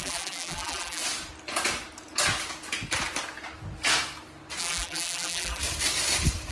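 A baby macaque eating noodles and rice with its hands: soft, irregular chewing and handling noises with a few light knocks, over a faint steady hum.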